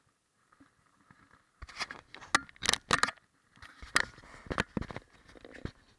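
Handling noise from a hand rubbing and knocking against the camera and its microphone: loud irregular scrapes and clicks beginning about two seconds in.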